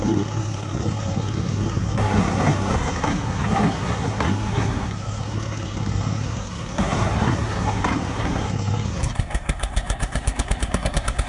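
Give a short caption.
Vehicle engine idling steadily.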